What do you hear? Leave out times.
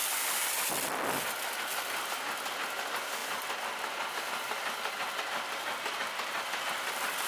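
An old grain threshing machine running.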